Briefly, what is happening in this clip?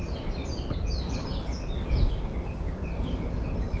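Birds chirping in the surrounding woodland, many short high calls overlapping, over a low steady rumble.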